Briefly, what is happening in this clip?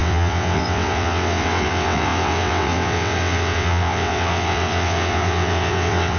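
Heavy diesel engine of earthmoving machinery running steadily with a low, even drone.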